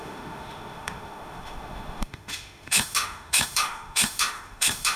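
KWA KM4 airsoft rifle firing BBs in single shots, a sharp crack about every 0.6 s, starting about three seconds in. Before that there is only quiet open-air ambience and one faint click.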